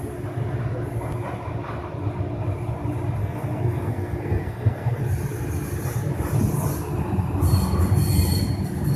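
Train running along the track, heard from on board: a steady low rumble, joined about seven and a half seconds in by a steady high-pitched squeal.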